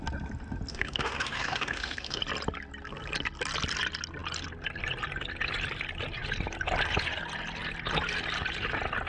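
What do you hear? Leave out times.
Underwater bubbling and rushing water, with air bubbles streaming past the camera.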